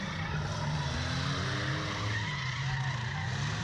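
Car engine running loudly, its pitch rising and falling a little, under a steady rushing noise that could be tire skid.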